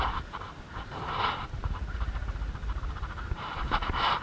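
A person breathing heavily close to the microphone, two long breaths about two and a half seconds apart.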